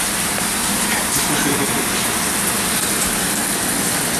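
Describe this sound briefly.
Heavy rain falling steadily, with scattered sharp ticks of drops landing close by.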